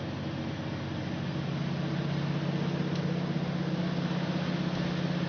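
KiHa 47 diesel railcar's engine heard from inside the passenger cabin, running under power as the train pulls away from a station, getting louder about one and a half seconds in, over a steady rumble of running noise.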